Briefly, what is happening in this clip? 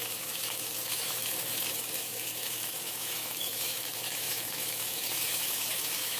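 Shrimp, sliced onions and bell peppers sizzling in oil in a hot nonstick frying pan: a steady high hiss with faint scattered ticks.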